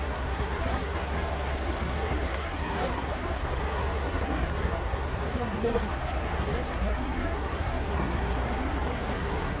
杉福村, Hsiao Liouciou Island - Waves and tides
Waves and tides, below the big rock
Zoom H2n MS +XY